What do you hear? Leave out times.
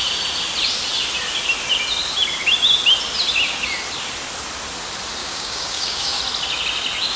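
Songbirds singing in three spells of quick chirps and short trills, over a steady faint background hiss.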